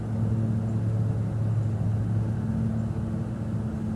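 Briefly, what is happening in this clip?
A steady low mechanical hum, swelling and easing slightly.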